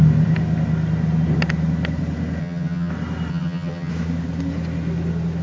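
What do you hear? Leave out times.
A steady low mechanical hum, like an engine or machinery running nearby.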